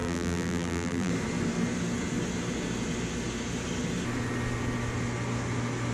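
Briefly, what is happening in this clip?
Reverse osmosis machine concentrating maple sap, running with a steady pump hum and a rush of flowing liquid.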